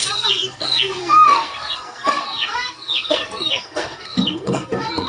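Chickens clucking, with a steady stream of short, high, falling peeps and one louder call about a second in.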